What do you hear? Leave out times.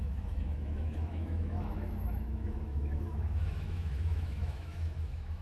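Busy city street.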